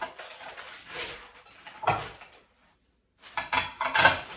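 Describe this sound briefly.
Glass dishes clinking and knocking together as milk glass plates are handled and stacked on a table, in separate bursts with short pauses between.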